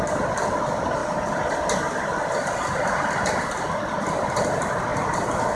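Heavy diesel recovery equipment, tow trucks and a tracked excavator, running steadily, with a constant whine over the engine rumble and a few faint light ticks.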